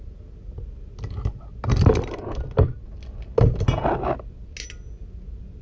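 A steel three-jaw bearing puller and crankshaft parts clattering and clanking as the puller is lifted off the crankshaft and set down on the workbench. The clanks come in two bursts, about two and three and a half seconds in, followed by one short ringing clink.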